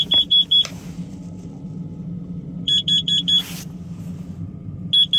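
Carbon monoxide alarm sounding: three groups of four short, high-pitched beeps, a new group every two to three seconds. This is the alarm's warning that it has detected carbon monoxide.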